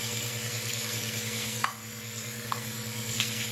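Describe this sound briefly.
Bathroom sink tap running into a plastic bird water cup and the basin, a steady splashing hiss over a low hum.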